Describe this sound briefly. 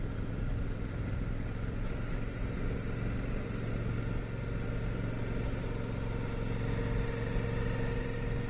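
Royal Enfield Super Meteor 650's parallel-twin engine running at a steady cruise, heard from the rider's seat with wind rush over the microphone.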